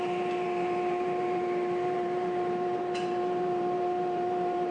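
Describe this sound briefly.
Table saw starting to run after a moment of near silence, with a steady hum and hiss while corners are ripped off oak leg blanks to make them octagonal.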